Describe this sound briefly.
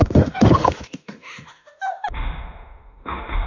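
A jumble of clattering and rustling.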